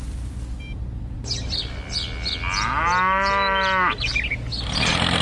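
Rain hiss that stops about half a second in, then birds chirping and one long cow moo. About four and a half seconds in, an engine starts running steadily.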